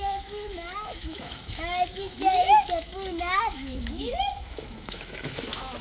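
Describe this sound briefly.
Voices talking on and off in short phrases.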